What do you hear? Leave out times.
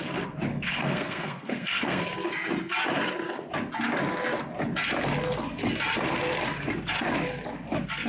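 Vertical chain-bucket form-fill-seal packing machine running.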